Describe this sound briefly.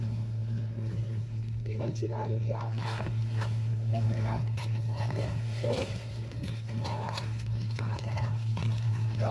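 A steady low motor hum.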